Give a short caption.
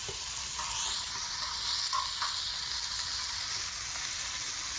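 Raw pork belly strips sizzling on a hot cast-iron pot-lid griddle.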